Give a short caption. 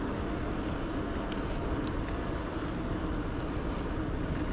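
Electric bike rolling steadily on an asphalt path, with wind on the microphone, tyre noise and a steady low hum. A few sharp clicks and rattles from bumps come through.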